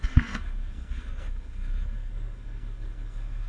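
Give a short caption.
1964 International C1200 pickup's engine on a cold start, catching right away and running steadily.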